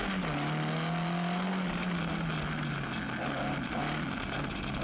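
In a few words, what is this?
car engine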